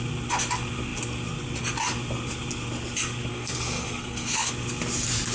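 Sharpie marker writing on a sheet of paper in short, scratchy strokes, with the paper handled and rustling near the end.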